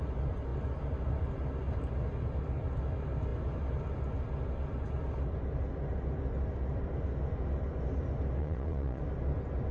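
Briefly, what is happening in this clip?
Steady rumble of a moving Amtrak Superliner passenger train, heard from inside the car.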